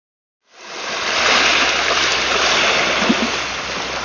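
A steady rushing noise of flowing water fades in from silence about a second in.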